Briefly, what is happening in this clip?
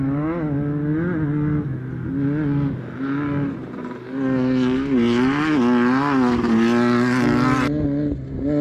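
Off-road race buggy engines running at high revs, the pitch wavering up and down continually.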